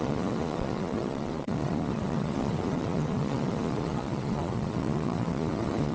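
Wind buffeting the microphone: a loud, steady, low rumble.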